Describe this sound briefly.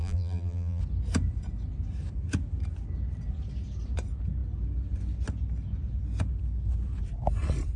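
A large flat hoof knife paring the overgrown horn of a donkey's hoof, giving irregular crisp cracks and scrapes as slices come away, over a low background rumble.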